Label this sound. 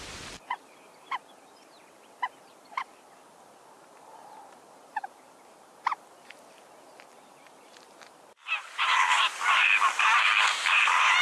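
flamingo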